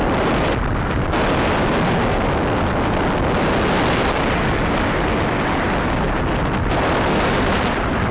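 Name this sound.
wind noise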